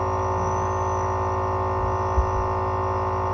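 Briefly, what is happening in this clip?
Nebulizer air compressor running with a steady electric hum, driving air through the tubing to turn the liquid medicine into mist. A few faint clicks come through it.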